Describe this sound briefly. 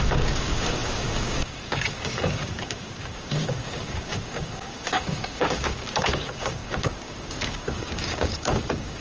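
Bamboo poles knocking and clacking against each other and against the bamboo hull as they are handled and fitted, with scraping and rustling between the irregular knocks.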